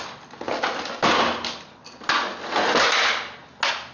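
A boot stomping on the plastic base of an upturned upright vacuum cleaner: a series of sharp cracking thuds, the loudest about a second in and about three seconds in, as the plastic floor deck is forced to break away from the body.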